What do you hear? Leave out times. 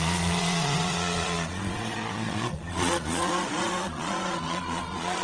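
Monster truck engine revving hard.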